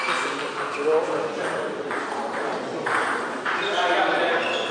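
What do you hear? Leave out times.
Table tennis rally: the celluloid-type ball ticking sharply off the bats and table in quick succession, with voices in a large hall behind.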